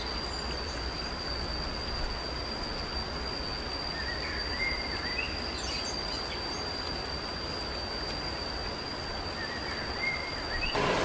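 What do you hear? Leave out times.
Woodland ambience.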